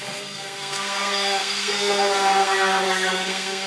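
Electric random orbital sander running steadily with a humming motor while sanding the edges of pine timber to round them off.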